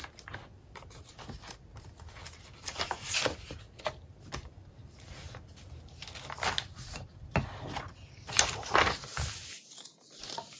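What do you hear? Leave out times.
Paper handling: the stiff pages of a handmade junk journal rustling and crinkling as they are pressed and turned, in short scattered bursts with brief silent gaps.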